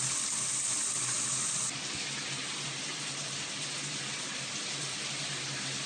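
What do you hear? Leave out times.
Water gushing from a shower just turned on at its single-handle valve.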